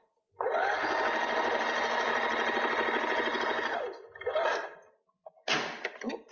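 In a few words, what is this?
sewing machine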